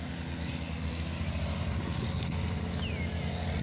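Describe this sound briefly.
Sugarcane harvester's diesel engine running steadily while it cuts cane, with a haulout truck beside it, the drone slowly growing louder.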